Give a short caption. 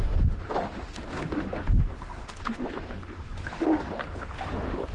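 Kayak paddle strokes in calm water: the blades dipping, pulling and dripping in a steady run of small splashes.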